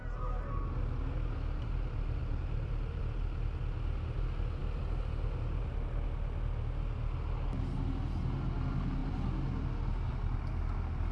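Kawasaki Ninja 1000's inline-four engine running at steady, unchanging revs, with a steady rush of noise over it.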